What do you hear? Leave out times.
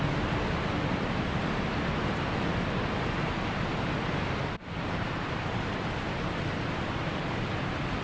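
Waterfall rushing steadily, an even hiss of falling and churning water.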